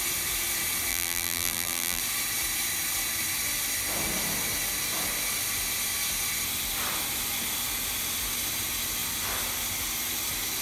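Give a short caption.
Steady industrial plant noise: a rushing hiss of water spilling over the weirs of a concrete settling pond, with the whine of an electric pump motor running.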